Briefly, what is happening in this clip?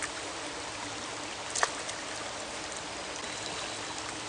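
Stream water running steadily through a shallow riffle.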